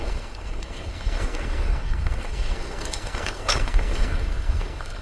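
Wind rumbling on the microphone over waves slapping against the jetty rocks. About two-thirds of the way through there is one sharp splash as a landing net scoops a small speckled trout out of the water.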